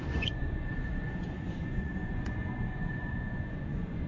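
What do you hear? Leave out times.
Steady low rumble with a thin constant high-pitched hum.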